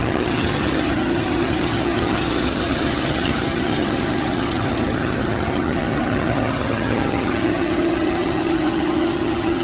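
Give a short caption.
Salt-spreading dump truck running: a steady two-note drone over a constant rush of noise.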